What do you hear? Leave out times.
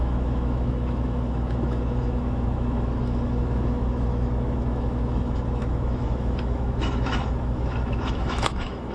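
A car running, heard as a steady low rumble of engine and road noise with a few light clicks and knocks.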